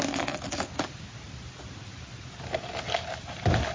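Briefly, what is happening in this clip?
Small stones and crystal points being handled and sorted: scattered rustling and clicks.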